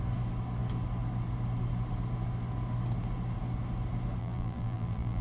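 Steady low background hum, with a few faint light clicks, the clearest about three seconds in.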